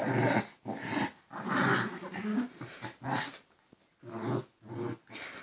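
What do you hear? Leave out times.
Dogs play-fighting, growling in a run of short growls one after another.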